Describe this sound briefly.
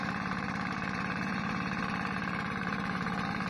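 Two-wheel hand tractor's single-cylinder diesel engine running steadily while plowing a flooded rice paddy.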